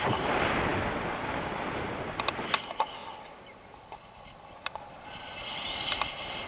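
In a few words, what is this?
wind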